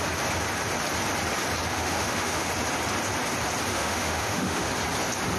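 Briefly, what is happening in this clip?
Very heavy rain pouring down, a loud, steady hiss.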